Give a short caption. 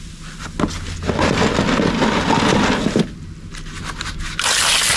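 Garden hose spraying a jet of water over freshly dug potatoes in a wire-mesh harvest basket, rinsing off the soil.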